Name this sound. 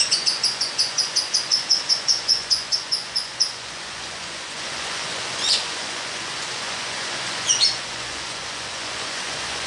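lovebird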